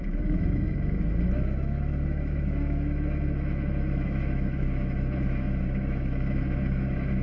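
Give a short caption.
Quad (ATV) engine pulling away.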